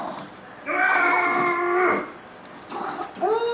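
A small dog tugging on a plush toy gives one long, even-pitched whine lasting over a second, in the middle of a game of tug.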